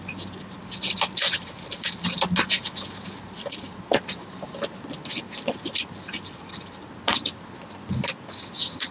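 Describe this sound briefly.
Trading cards being shuffled by hand: faint, irregular soft clicks and scrapes of card against card.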